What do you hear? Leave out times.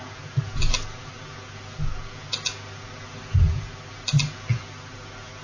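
Computer mouse buttons clicking.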